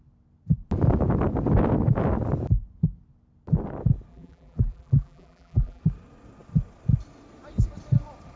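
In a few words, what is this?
heartbeat effect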